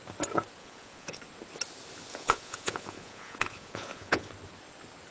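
Irregular light clicks and taps, about a dozen, as the trigger group of a side-by-side shotgun is handled and fitted back into the action.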